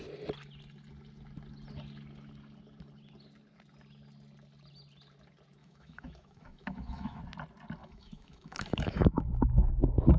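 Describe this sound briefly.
Pond water sloshing and splashing around a GoPro action camera as it is dipped at the waterline and handled, with scattered knocks.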